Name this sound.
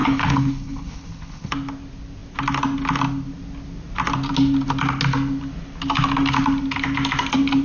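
keyboard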